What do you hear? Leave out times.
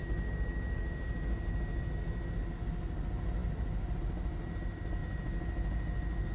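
Helicopter engine and rotors heard from inside the cabin: a loud, steady drone with a constant high whine above it.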